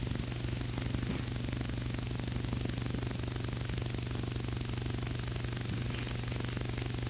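Steady hiss and low hum of an old film soundtrack, with only faint scattered ticks.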